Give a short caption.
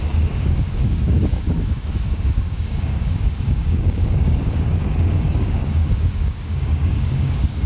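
Steady low rumble of the Falcon 9 first stage's nine Merlin engines in full burn, heard from the ground far below.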